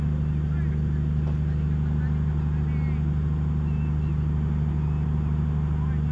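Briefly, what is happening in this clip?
Steady low machine hum that does not change, with faint distant voices over it.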